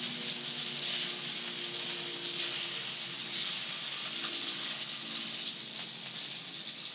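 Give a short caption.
Perch pieces sizzling as they fry in a pan on a portable camp stove.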